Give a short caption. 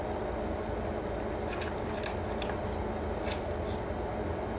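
Paper rustling and crinkling as kraft-paper envelope pockets and pages of a handmade paper journal are handled and turned.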